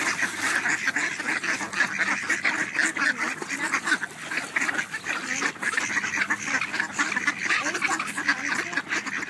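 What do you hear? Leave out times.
A flock of mallard ducks quacking continuously, many overlapping calls from birds crowding in to be fed.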